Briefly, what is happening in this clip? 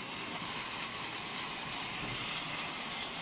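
Large vertical band saw ripping lengthwise through a log: a steady, high-pitched hiss of the blade cutting the wood over the saw's motor.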